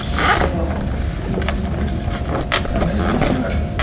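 Scattered small clicks, knocks and rustles of things being handled at a lectern, over a low steady hum of room noise.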